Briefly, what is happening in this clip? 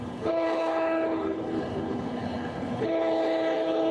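The horn of an NJ Transit Alstom PL42AC diesel locomotive sounding a long series of blasts, about nine in all, most of them long, as the train approaches the grade crossing.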